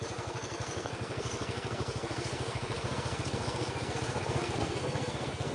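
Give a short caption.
Motorcycle engine running steadily on the move, with a rapid, even firing pulse and a rushing noise over it.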